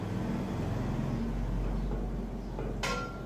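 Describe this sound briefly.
Metal cookware and utensils knocking on a steel gas range.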